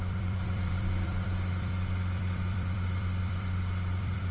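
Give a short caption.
Cessna 150's Continental O-200 four-cylinder engine and propeller running steadily in cruise flight, heard inside the cabin as a constant low hum with an even rush of noise over it.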